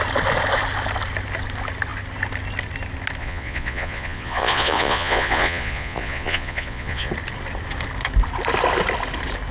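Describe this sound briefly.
Sounds of a largemouth bass being fought and landed from a boat: a steady low rumble with a few sharp knocks and several short, louder splashy bursts of noise.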